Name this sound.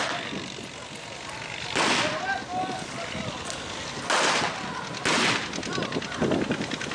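gunshot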